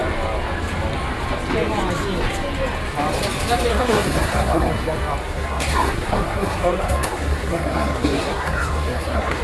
walking in the Night market, Snacks, Binaural recordings, Zoom H4n+ Soundman OKM II ( SoundMap2014016 -26)
Taitung County, Taiwan